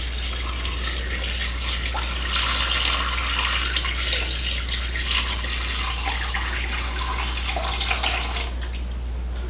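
Chicken broth poured from a glass measuring pitcher into a slow cooker full of chopped vegetables, splashing steadily and stopping about eight and a half seconds in.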